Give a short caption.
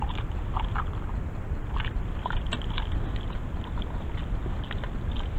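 Wild boar feeding close to the camera.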